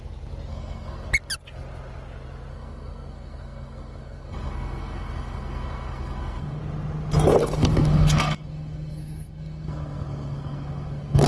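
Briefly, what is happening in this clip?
A car's engine running at idle as the car creeps forward.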